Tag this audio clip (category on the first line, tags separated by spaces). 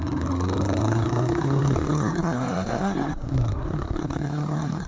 Sound effects > Vehicles
Classic Honda